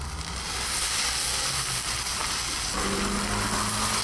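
Bacon strips sizzling as they are laid onto a very hot porcelain-coated cast iron griddle plate. The sizzle grows louder about half a second in, then holds steady.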